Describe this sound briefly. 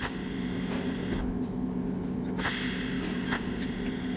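Cold welding machine's tungsten arc firing spot welds along a seam: each spot a sharp snap.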